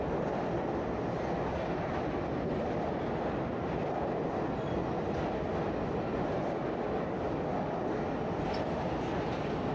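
Ringling Bros. circus train cars rolling steadily past at a platform, with a constant noise of steel wheels on the rails and a few faint clicks. The sound is heard in an enclosed underground station.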